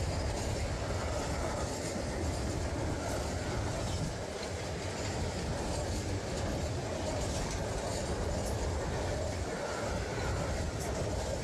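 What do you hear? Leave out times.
Train running on the rails, its wheels clattering steadily over the rail joints for the whole stretch.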